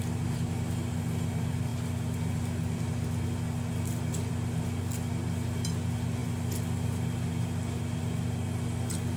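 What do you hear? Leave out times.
Steady low hum of a running machine such as a fan or appliance, unchanging throughout, with a few faint small clicks.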